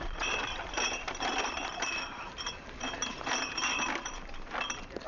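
Glass beer bottles clinking and rattling against each other in a plastic crate as it is carried, in repeated bursts of ringing clinks.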